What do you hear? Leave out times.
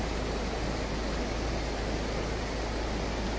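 Storm noise of rain and wind.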